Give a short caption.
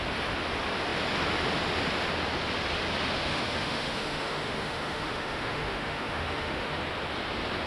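Ocean surf washing onto a sandy beach in a steady rush.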